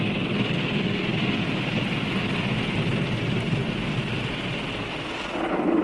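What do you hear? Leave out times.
Water spray from a PDQ ProTouch Tandem automatic car wash drumming steadily on the car, heard from inside the cabin.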